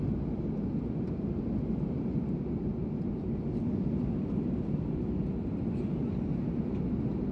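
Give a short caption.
Steady low roar inside a jet airliner's cabin in flight: engine and airflow noise heard at a window seat.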